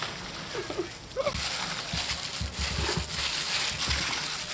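Raw chicken drumsticks being mixed by hand in a wet marinade on a metal tray: a steady wet sloshing that starts about a second in, with a few low thuds as the pieces are turned over.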